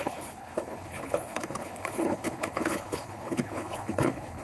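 Handling noise of a pleated paper panel air filter being worked into a plastic airbox: scattered small scrapes, rustles and clicks of filter and housing, with a louder knock about four seconds in.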